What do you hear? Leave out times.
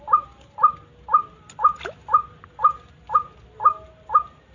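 White-breasted waterhen (ruak-ruak) call.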